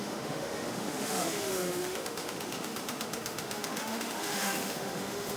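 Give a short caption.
Street sound with an engine running close by.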